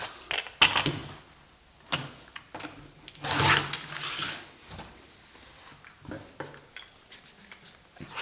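Rotary cutter rolling through layered cotton shirt fabric along an acrylic quilting ruler on a cutting mat, one longer rasping cut about three and a half seconds in. Shorter knocks and rubs come from the ruler and fabric pieces being shifted around it.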